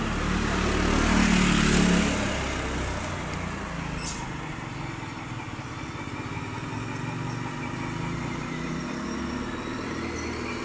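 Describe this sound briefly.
RC truck running with a simulated diesel engine sound from its ESP32 sound module, a steady engine-like drone that rises and falls in pitch as the truck is driven.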